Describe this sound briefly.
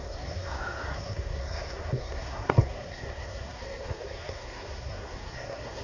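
Outdoor ambience: low wind rumble on the microphone under faint, steady high-pitched insect chirping.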